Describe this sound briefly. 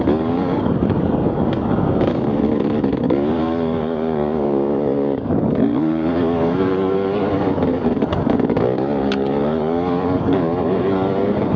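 Enduro dirt bike engine under way, its pitch climbing several times and falling back as the rider accelerates and eases off over rough ground.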